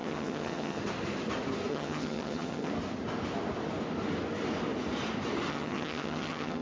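Cars of a long mixed-freight train rolling past at just above walking speed. Their steel wheels make a steady rumble on the rails, with irregular clicks.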